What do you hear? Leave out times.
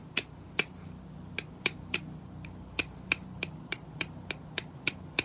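Flint-and-steel striking.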